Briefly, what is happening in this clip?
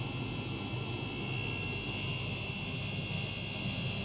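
Small liquid-circulation pump running steadily and pushing water through a plastic tank: a constant hum with steady high whining tones above it.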